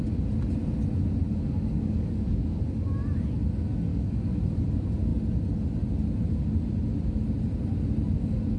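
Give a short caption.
Airliner cabin noise on final approach and landing: a steady low roar of the jet engines and rushing air heard from inside the cabin, with no clear change in level.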